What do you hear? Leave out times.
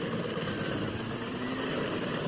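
Wood chippers at work: a tractor-towed chipper chipping logs.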